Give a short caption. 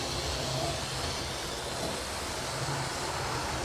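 Analogue model trains running on the layout close by: a steady whir of their small electric motors with the wheels running over the rails.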